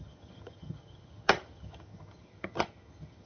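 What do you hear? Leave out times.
Hard plastic clicks and knocks as the clipped-on lid of a car's engine-bay fuse and relay box is unlatched and lifted off.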